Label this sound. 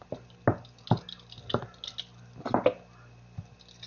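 squeeze bottle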